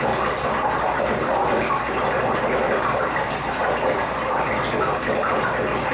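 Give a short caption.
Tap water pouring and splashing steadily into a 180-gallon glass aquarium as it fills.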